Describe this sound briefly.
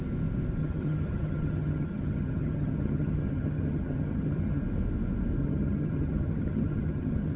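Steady jet cabin noise inside a Boeing 737-800: a deep rumble of engines and airflow with a thin, steady whine from its CFM56 engines.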